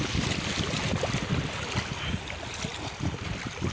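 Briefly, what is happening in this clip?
Wind buffeting the phone's microphone in irregular low gusts, over the steady wash of small waves in shallow sea water.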